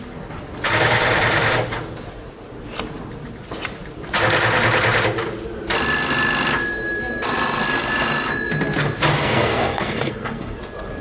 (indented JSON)
{
  "title": "Südstadt, Kassel, Deutschland - Kassel, Orangerie, technic museum",
  "date": "2012-09-13 16:30:00",
  "description": "Inside the classical Orangerie building at the technic museum. The sounds of old telephones ringing and dialing.\nsoundmap d - social ambiences, art places and topographic field recordings",
  "latitude": "51.31",
  "longitude": "9.50",
  "altitude": "139",
  "timezone": "Europe/Berlin"
}